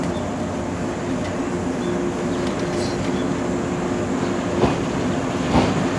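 JR 189 series electric train running along the tracks: a steady hum over the rumble of the cars, growing a little louder. Two sharp clacks of the wheels come about four and a half and five and a half seconds in, a second apart.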